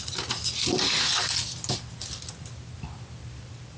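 Paper planner pages and sticker sheets rustling and sliding across a tabletop, with a few light ticks. It dies away after about two and a half seconds.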